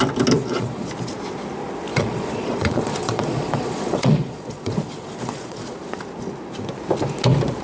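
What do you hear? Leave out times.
Scattered clicks, knocks and scrapes of a door lock actuator and plastic window glass guide being worked into place by hand inside a car door, with one sharp click.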